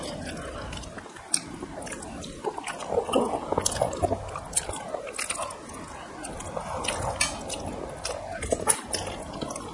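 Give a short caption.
Mouth sounds of people eating rice and fish curry by hand: chewing and lip smacking, with many short, irregular clicks.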